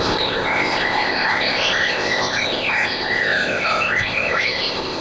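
Many caged white-rumped shamas (murai batu) singing at once in competition, a dense, unbroken tangle of overlapping whistles, chirps and sliding notes.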